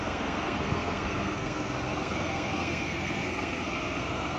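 Tractor's diesel engine running steadily as it hauls a rail coach along the track.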